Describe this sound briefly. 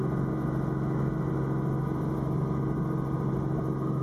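Light helicopter's engine and rotors running steadily, heard from inside the cabin as it lifts off and climbs away.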